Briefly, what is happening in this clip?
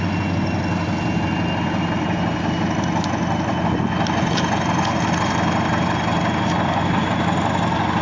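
Diesel engine of an SM42 shunting locomotive working as it pushes a loaded train of open wagons.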